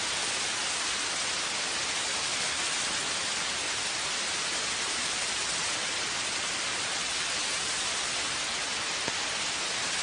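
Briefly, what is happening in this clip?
Steady, even hiss of a television sound channel carrying no programme audio after the broadcast's close-down, with no test tone. A few tiny clicks stand out.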